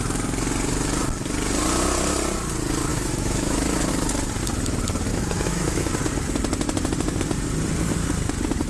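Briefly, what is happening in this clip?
Trials motorcycle engine heard close up from the bike itself, its pitch rising and falling again and again with the throttle as it picks its way up a rocky trail, with a few short knocks along the way.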